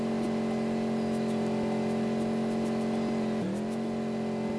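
Off-road tourist bus running under steady drive with a steady, pitched hum. About three and a half seconds in the note dips sharply and then climbs back.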